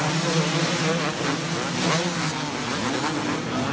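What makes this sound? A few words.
motocross bikes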